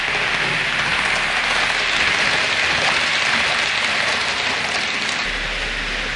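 Hornby Class 390 Pendolino model train running along the layout track: a steady rushing hiss of its wheels and motor, a little louder around the middle as it passes close by.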